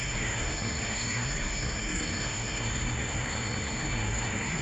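A steady chorus of crickets and other insects: a shrill high tone with lower chirps pulsing on and off, over a low background rumble.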